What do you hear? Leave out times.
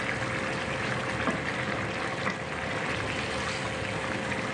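Chicken karahi bubbling and sizzling in a tomato gravy in a non-stick wok while a spatula stirs it, with a few sharp knocks of the spatula against the pan.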